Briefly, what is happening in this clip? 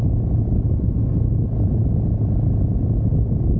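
Motorcycle cruising at steady highway speed: a constant engine drone at one unchanging pitch under an even rush of wind and road noise.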